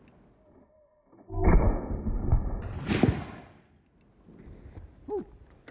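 Boys Mk I anti-tank rifle firing a .55 Boys round: a sudden deep boom about one and a half seconds in, then a sharper, higher blast about a second later that dies away over the next second.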